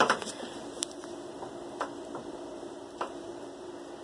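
Phone handling noise: a few faint clicks and light taps, roughly one a second, over a low steady hum.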